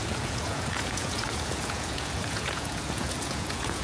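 Steady rain falling, with many small drops ticking sharply and irregularly close by, over a low rumble.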